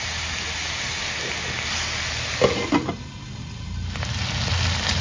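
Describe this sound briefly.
Cubed pork belly sizzling as it fries and browns in a wok, stirred and turned with a slotted spatula, with scattered scrapes and taps of the spatula on the pan.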